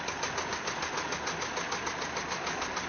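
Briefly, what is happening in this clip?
Slipform concrete paver running while laying pavement-quality concrete.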